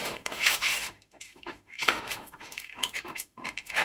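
Latex modelling balloon squeaking and rubbing in the hands as a small white bubble is twisted off for an eye, in short irregular squeaks and rasps.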